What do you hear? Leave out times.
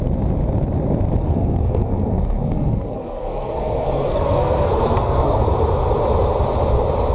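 Downhill longboard run at speed: wind buffeting the pole-mounted GoPro's microphone over the steady rumble of urethane wheels rolling on asphalt.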